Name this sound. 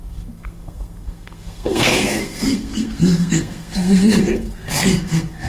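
woman crying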